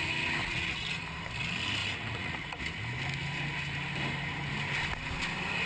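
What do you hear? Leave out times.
Demolition derby car engine revving up and down, heard from inside the car.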